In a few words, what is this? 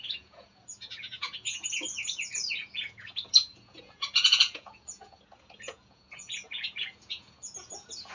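songbird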